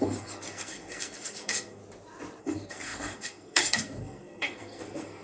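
Knife sawing through crisp fried bread omelette, rasping, with the blade scraping and clicking against a steel plate. There is a sharper clink about four seconds in.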